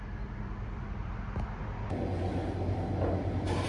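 Background ambience with no speech: a steady low rumble of road traffic that switches abruptly about two seconds in to a louder, fuller hum, with hiss added near the end.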